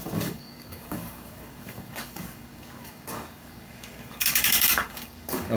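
Hands handling an opened cardboard box packed with black plastic sheeting: faint rustles and light knocks, then a brief burst of rapid crackling about four and a half seconds in.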